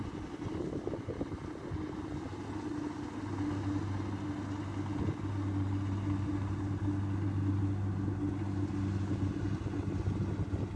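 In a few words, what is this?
combine harvester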